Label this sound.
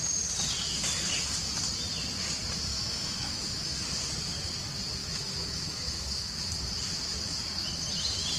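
insects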